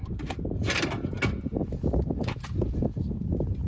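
Metal clattering and scraping, a quick run of knocks, as an Airstream trailer's 12-inch brake drum is worked loose and pulled off its wheel spindle.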